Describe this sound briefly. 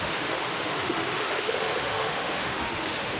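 Small stream running, a steady even rush of flowing water.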